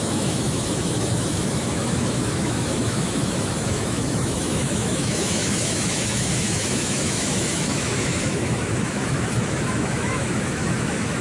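Steady, loud rush of a waterfall, a constant wash of water noise with no distinct events.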